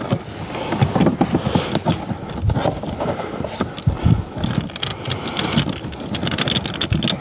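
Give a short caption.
Irregular small clicks, taps and rustles of hands handling plastic interior trim and screws under a car's dashboard, with screws being refitted by hand.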